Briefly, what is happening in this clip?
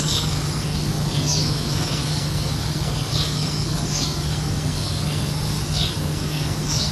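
Cedar waxwings calling: many short, very high-pitched notes, slightly falling, scattered throughout over a steady low hum.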